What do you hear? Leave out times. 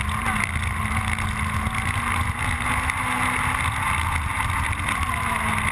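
In-car sound of a Honda Civic Type R rally car's four-cylinder engine running hard at high revs, its pitch dropping and climbing again several times as the driver lifts and shifts through the corners. Tyre and wind noise are mixed with the engine.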